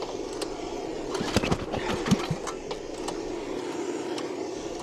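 Cold 168F single-cylinder diesel being pull-started by its recoil starter, with no glow plug and its intake preheated by a torch. There is a cluster of sharp knocks about one and a half to two and a half seconds in, over a steady hiss.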